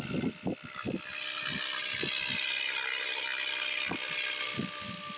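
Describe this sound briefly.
Radio-controlled model helicopter flying.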